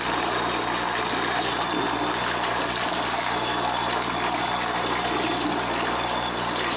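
Steady rush of water running into a plastic baby bath in a sink while a baby is washed by hand, with a faint low hum underneath.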